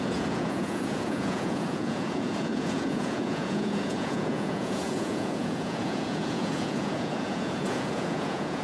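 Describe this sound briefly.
Freight train of autorack cars rolling past close by: a steady rumble of steel wheels on rail with runs of rapid clicking as the wheels cross rail joints.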